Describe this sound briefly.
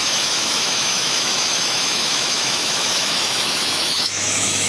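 Handheld electric marble cutter with a cold-pressed segmented diamond blade cutting dry through a granite slab, a loud, steady grinding whine.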